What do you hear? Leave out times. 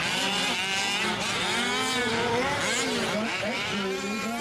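Several 1/5-scale RC trucks' small gasoline two-stroke engines racing at once, their overlapping whines climbing and falling as the drivers work the throttles.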